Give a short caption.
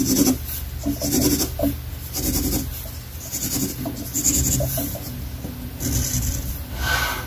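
Wooden pencil scratching faintly on paper in short, irregular shading strokes.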